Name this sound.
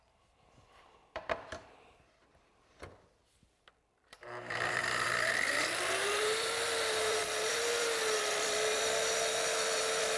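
track saw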